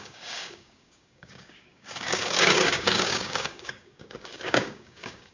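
Scissor blade slitting the packing tape along a cardboard box's seam: a short scrape, then a louder ripping stretch of about two seconds, and a sharp click about five seconds in.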